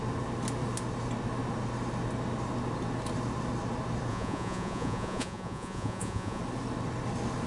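A 200-watt transformer soldering gun humming steadily while a joint between a new voltage regulator and its brush holder is soldered, with a few light clicks and one sharper click a little before the end.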